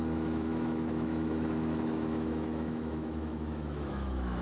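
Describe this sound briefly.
Small boat's engine running steadily at a constant speed.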